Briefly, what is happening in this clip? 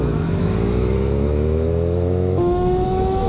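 Inline-four sportbike engines idling at a stop.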